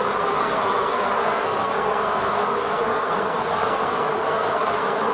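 Dense, steady buzzing like a swarm of insects that cuts off suddenly near the end.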